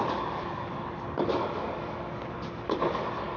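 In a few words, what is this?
tennis racket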